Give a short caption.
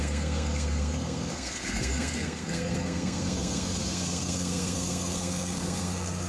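JCB wheel loader's diesel engine running as it drives and works gravel.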